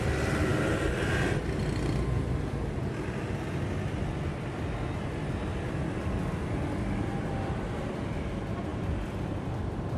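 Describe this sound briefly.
Steady low vehicle rumble.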